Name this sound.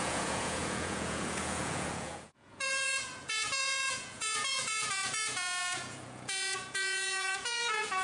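bus horn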